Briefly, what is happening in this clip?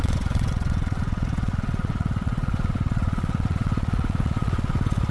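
Eicher 380 tractor's diesel engine running as the tractor drives along a dirt track.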